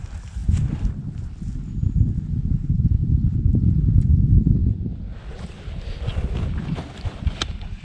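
Spinning reel cranked quickly while a hooked small pike is retrieved, a low rough rumble through the rod and reel. About five seconds in it gives way to lighter rustling, with a sharp click near the end as the fish is lifted out.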